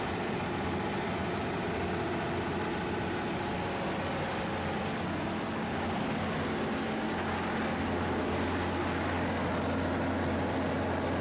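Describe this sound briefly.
John Deere 6135HF485 six-cylinder diesel engine of a Baldor 350 kW generator set running steadily, its sound unchanging throughout.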